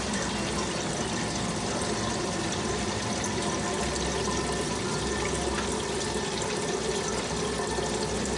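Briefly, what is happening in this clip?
Steady running, pouring water from an aquarium gravel vacuum drawing water and sand out of a reef tank's sand bed, with a faint steady hum underneath.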